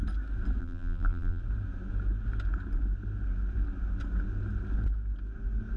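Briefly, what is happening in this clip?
Toyota Hilux 4WD driving along a rough, muddy dirt track, heard from inside the cabin: a steady low engine and road rumble with scattered sharp clicks and rattles.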